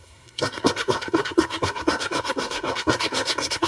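A coin scratching the silver scratch-off coating from a paper lottery scratchcard in rapid, repeated strokes, starting after a short pause.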